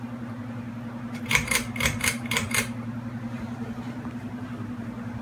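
Wobbly ceiling fan running with a steady, quickly pulsing motor hum. About one and a half seconds in comes a quick burst of about six sharp rattling clicks.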